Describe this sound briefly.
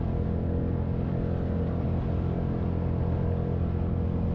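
Small outboard motor pushing a solo skiff, running steadily, with water rushing and splashing along the hull.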